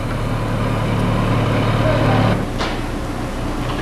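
A steady low mechanical hum with a hiss over it, which weakens about two and a half seconds in.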